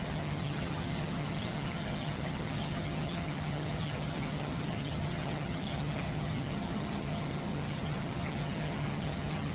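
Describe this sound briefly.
Steady rain with water trickling and dripping off the roof.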